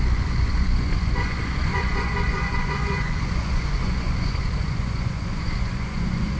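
Vehicle horn sounding for about two seconds, starting about a second in, over the steady rumble of wind and engine noise from riding a motorcycle.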